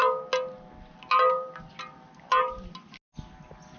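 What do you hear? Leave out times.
Knife blade of a Victorinox Swiss Army knife clinking against the inside of a metal mess tin while stirring a drink.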